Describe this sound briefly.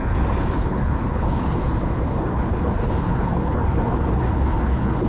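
Wind rumbling steadily on an action camera's microphone over open water, with a faint steady high tone underneath.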